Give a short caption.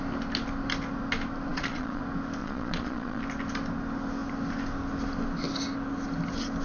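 Irregular keystrokes on a computer keyboard, typing into a search box, over a steady low hum.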